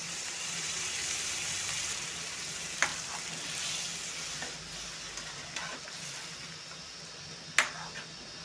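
Dry fish and potato curry sizzling in a metal kadai just after water is poured in, the hiss easing off after a few seconds. A steel ladle stirs it and clinks against the pan a few times, most sharply near the end.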